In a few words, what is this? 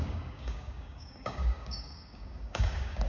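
badminton racket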